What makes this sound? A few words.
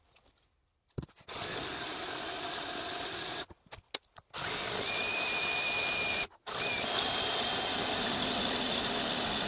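drill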